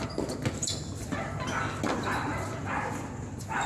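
Tennis ball struck by rackets and bouncing on an outdoor hard court during a rally: sharp pops, one about two seconds in and another near the end.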